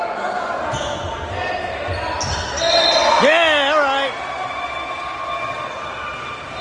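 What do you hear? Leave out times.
Echoing gym ambience during a volleyball match: a volleyball bouncing on the hardwood floor and players and spectators talking.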